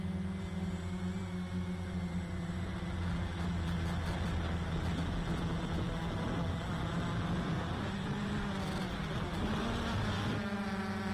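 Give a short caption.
Walkera QR X350 quadcopter's electric motors and propellers running in flight, heard close up from a camera on the frame: a loud, steady buzzing drone.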